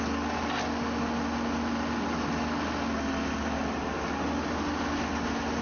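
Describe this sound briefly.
Hyundai Robex 1300W wheeled excavator's diesel engine running steadily under load while it digs sand and loads it into a dump truck bed.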